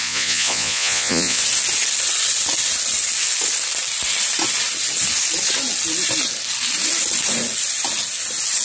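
Potatoes and freshly added ground spices sizzling in hot mustard oil in a kadai, a steady frying hiss, with a spatula stirring and knocking against the pan now and then.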